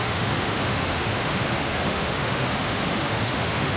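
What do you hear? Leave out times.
A steady, even rushing noise that does not change.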